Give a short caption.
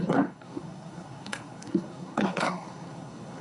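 Handling noise: a few sharp knocks and clatters of hard objects being moved about on a table.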